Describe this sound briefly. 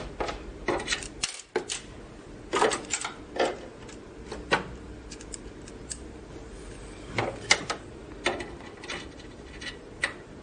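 A screwdriver turning a screw in a wide-format printer's metal frame: irregular clicks and short metallic scrapes as the blade seats and the screw turns.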